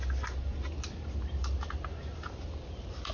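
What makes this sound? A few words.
plastic plant pots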